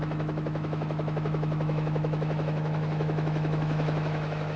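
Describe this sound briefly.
Small crop-spraying helicopter, fitted with spray booms, running close by: a rapid, even rotor beat over a steady engine hum.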